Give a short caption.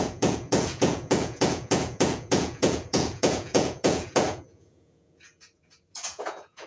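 Hammer driving cable staples into a wooden ceiling joist to fasten electrical wire.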